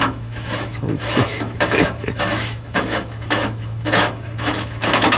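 A blade shaving and scraping plastic off the molded base of a camp grill, in short irregular strokes.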